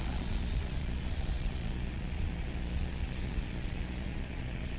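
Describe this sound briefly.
Steady road traffic noise with a low engine hum underneath, cutting in suddenly after a moment of silence.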